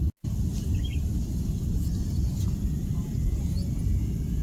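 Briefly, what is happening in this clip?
Outdoor ambience dominated by a steady low rumble of wind buffeting the microphone, with a few faint short bird chirps.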